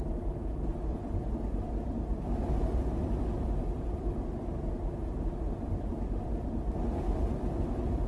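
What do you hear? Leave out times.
Steady low road and engine noise of a car driving along a paved road.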